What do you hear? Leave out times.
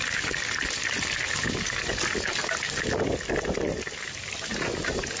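Flour-coated horse mackerel pieces deep-frying in hot oil: a steady bubbling sizzle full of small crackles.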